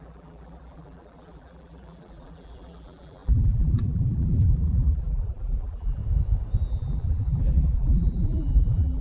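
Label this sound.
chime effect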